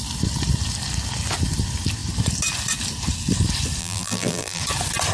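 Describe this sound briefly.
Chopped chilies and onions sautéing in hot oil in a small metal camping pot, sizzling steadily while a wooden spatula stirs them.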